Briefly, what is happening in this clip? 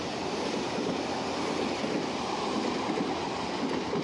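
Odakyu 30000 series EXEα electric limited express train passing through the station without stopping. A low rumble builds as it approaches.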